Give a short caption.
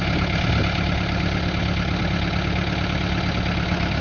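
Ford 5600 tractor's diesel engine running steadily at an even speed, with a steady high whine on top of the engine note.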